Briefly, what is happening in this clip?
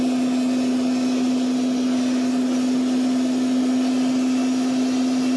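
Homemade gas forge running: a few short clicks.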